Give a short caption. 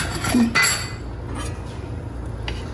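A spoon clinks and knocks a few times against a large aluminium cooking pot while offal is added to the broth.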